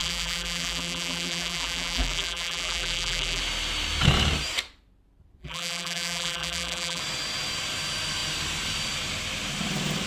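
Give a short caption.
Power drill with a 12 mm bit running steadily with a high whine as it bores through the two skins of a double-glazing window frame.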